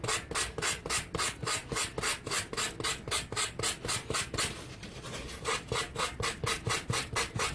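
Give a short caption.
Sandpaper rubbed back and forth by hand over a pink ball-jointed doll leg core.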